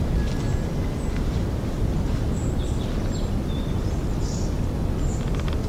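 Open-air rural ambience: a steady low background noise with a few short, faint bird chirps scattered through it.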